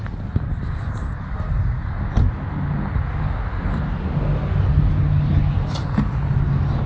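Steady outdoor road-traffic and vehicle noise, with a low steady engine-like hum joining about halfway through and a few light knocks.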